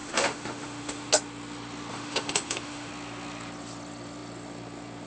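Handling clicks and knocks from an Insignia portable DVD player as a disc is loaded: a sharp click about a second in, then a quick run of clicks around three seconds. A low steady hum continues underneath.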